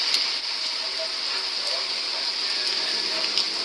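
Steady hiss of rain falling on wet pavement, with faint voices in the background.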